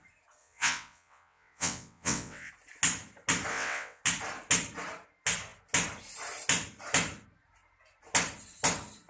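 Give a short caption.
Construction work on concrete.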